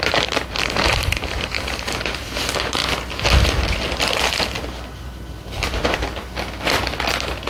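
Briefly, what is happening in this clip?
Clear plastic bag crinkling and rustling as it is pulled off foam speaker isolation pads by hand.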